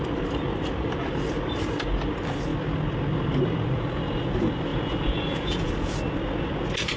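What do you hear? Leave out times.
Steady low background rumble and hiss with scattered small clicks and taps.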